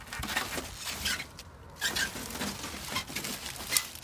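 Leaves and thorny stems of a dense bush rustling and crackling as a gloved hand pushes through it, with a sharp click about four seconds in.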